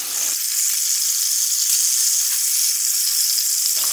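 Minced-meat sausage patties frying in hot vegetable oil over high heat: a loud, steady sizzle.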